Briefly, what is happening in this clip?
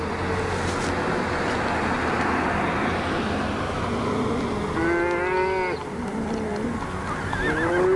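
Cattle mooing: several calls.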